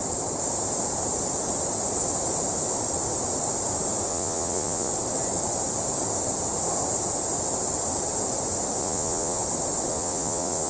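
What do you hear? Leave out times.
Water pouring over a small concrete weir into a river pool: a steady rushing, with a steady high-pitched insect drone over it.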